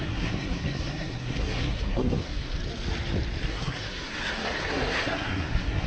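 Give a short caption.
Beach ambience dominated by wind buffeting the microphone, with small waves lapping and faint distant voices.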